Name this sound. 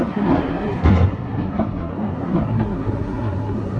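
thunder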